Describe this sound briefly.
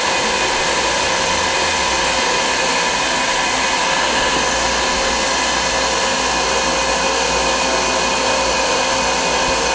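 Plasma vacuum chamber equipment running.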